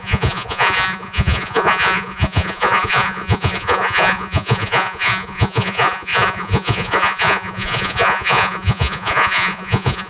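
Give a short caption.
Turntable scratching of a kick-and-snare drum sample, repeated fast and rhythmically: a 3-click orbit, with three crossfader clicks cutting the sound on the forward stroke and three tear-pauses on the backward stroke, eight sounds per cycle.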